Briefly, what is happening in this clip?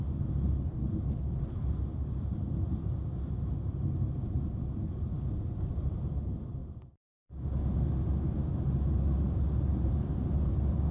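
Steady low road and engine rumble heard from inside a vehicle cruising on a highway.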